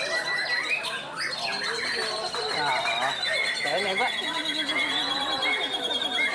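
Many caged songbirds singing at once, among them white-rumped shamas (murai batu), with overlapping warbles, whistles and chirps. A high, rapid trill holds steady underneath.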